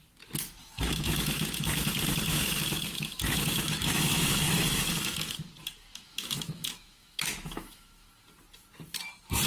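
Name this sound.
sewing machine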